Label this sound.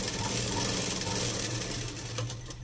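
sewing machine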